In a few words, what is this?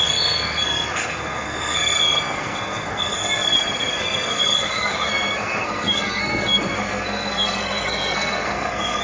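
freight train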